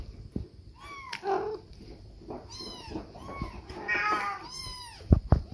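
Domestic cat meowing over and over, short meows that rise and fall in pitch, with two sharp knocks a little after five seconds in.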